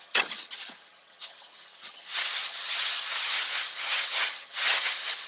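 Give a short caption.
Dry hay and leaf mulch rustling and crackling as it is handled and spread by hand. Scattered crackles and taps come first.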